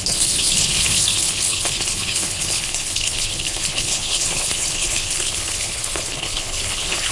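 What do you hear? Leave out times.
Breaded fish chops deep-frying in very hot vegetable oil in a kadai.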